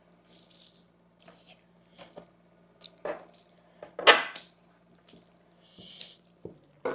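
Eating sounds: metal forks clicking and scraping against a foil-lined tray as pasta is scooped up, a few separate clatters with the loudest about four seconds in, and soft mouth and food noises between, over a faint steady hum.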